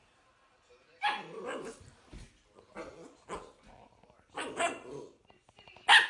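A puppy barking in a string of short, sharp barks that start about a second in, the loudest one near the end.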